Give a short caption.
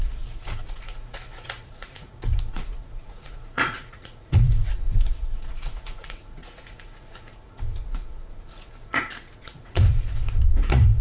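Trading cards and their packaging being handled: scattered rustling and light clicks.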